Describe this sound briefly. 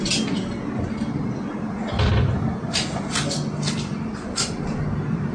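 Clicks, taps and knocks from handling a tablet and its packaging.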